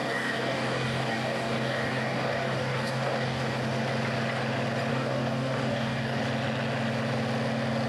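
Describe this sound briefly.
International Harvester tractor engines running steadily under load while pulling moldboard plows through the ground.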